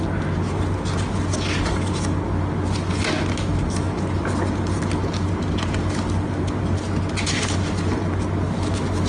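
Paper sticker sheets being turned in a two-ring binder: soft page rustles, with one sharper flick about two and a half seconds in and two more toward the end, over a faint low hum.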